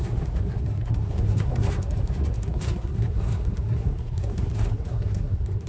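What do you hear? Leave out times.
Heavy truck engine running at low speed, heard from inside the cab, with frequent short clicks and rattles as the truck crawls over a rubble-strewn road.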